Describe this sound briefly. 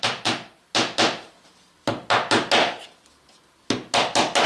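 A small hammer taps tiny nails into the wooden cap strips of a plywood aircraft wing rib held in a wooden jig.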